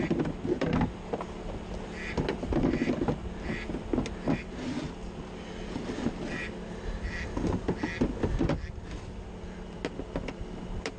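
Knocks and clunks of a plastic wet/dry shop vacuum being handled, lifted and set down on a boat deck, in clusters near the start, around two and a half seconds in and around seven and a half seconds in. A steady low hum runs underneath.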